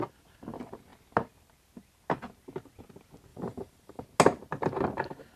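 Hand tools, pliers and screwdrivers, knocking and clattering against the plastic of a Milwaukee Packout drawer as they are picked up and moved: a run of irregular clicks and knocks, loudest about four and a half seconds in.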